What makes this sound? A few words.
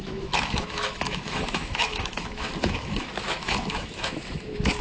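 waves on hull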